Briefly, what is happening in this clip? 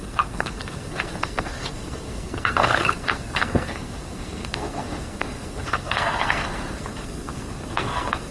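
Stiff brown paper-bag paper crinkling and rustling as it is folded into an envelope, with short scrapes and clicks in bursts, a few of them from a tape runner pressed along the flaps.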